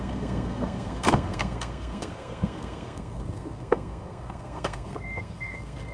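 Rear door of a Mercedes G-Class SUV being opened: a sharp click of the latch about a second in, then a few lighter knocks. Near the end, a high beep repeats several times.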